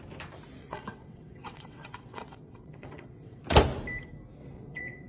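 A microwave oven door shut with one loud clack, followed by three short, high keypad beeps as the cooking time is entered.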